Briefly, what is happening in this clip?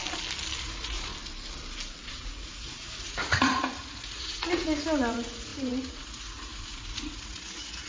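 Masala-coated fish pieces shallow-frying in oil on a flat nonstick tawa, sizzling steadily, with clicks and scrapes from a steel spatula turning them.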